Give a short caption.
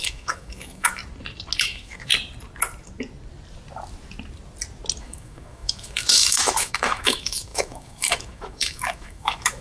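Close-miked wet chewing and biting of shell-on butter-garlic prawns: a steady run of irregular crunches and clicks.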